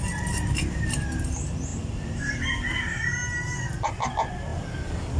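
A rooster crows, one drawn-out call in the middle, then a few short chicken clucks about four seconds in, over a low steady rumble.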